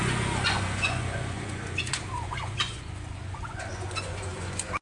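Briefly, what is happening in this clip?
Domestic turkeys calling while pecking at papaya leaves held through wire mesh.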